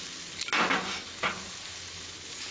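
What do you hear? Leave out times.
Kabobs sizzling on the grill grates, a steady hiss of cooking meat and seafood. Metal tongs clack against the grate and skewers a few times.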